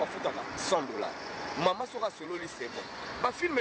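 A motor vehicle passing close by, its running noise under a man talking.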